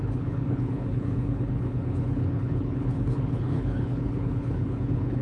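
Steady low background hum, with a few faint soft ticks as pats of butter are set onto dry cake mix.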